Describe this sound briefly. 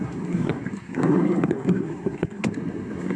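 Underwater sound picked up by a phone sealed in a waterproof housing: dull, low sloshing and gurgling of water.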